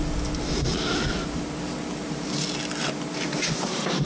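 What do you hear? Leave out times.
Rustling and swishing of a cotton t-shirt and bags being handled, in a series of short bursts, with a few light knocks and clicks.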